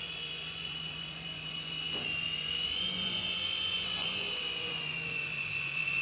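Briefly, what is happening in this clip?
Sky Rover Vigilante toy RC helicopter's electric motors and rotors running with a steady high-pitched whine.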